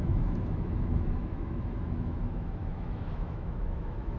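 Steady low rumble of road and engine noise inside a car cruising at highway speed, about 90 km/h.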